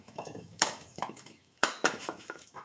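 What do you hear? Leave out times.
Wooden knocks from splitting firewood by hand.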